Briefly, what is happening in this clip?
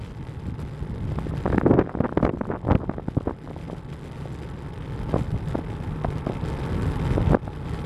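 Wind buffeting the microphone of a moving rider, an uneven gusty rush with road noise underneath at about 33 km/h.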